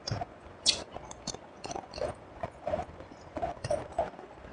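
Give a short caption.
Close-miked chewing of fried rice and fried fish eaten by hand, with frequent short mouth clicks and an occasional crunch.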